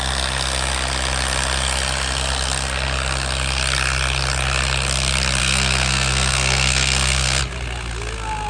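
Massey Ferguson 240 tractor's three-cylinder diesel engine running loud and steady, growing a little louder, then dropping off abruptly about seven and a half seconds in.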